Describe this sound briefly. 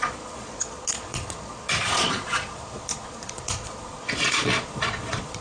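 Plastic K'nex pieces being handled and snapped onto a hub connector: a run of small, irregular clicks, with a few short scraping sounds as the pieces are pushed and rubbed together.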